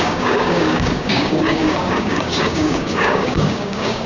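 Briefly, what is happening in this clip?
Irregular light taps and knocks of tools on a hard work surface.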